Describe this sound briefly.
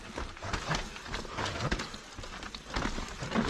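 Mountain bike rattling and clattering down a dirt trail: tyres rumbling over dirt with many sharp knocks as the wheels hit roots and stones.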